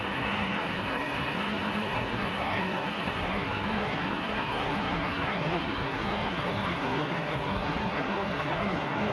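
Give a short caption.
Boeing 737-800's CFM56-7B jet engines running at taxi power.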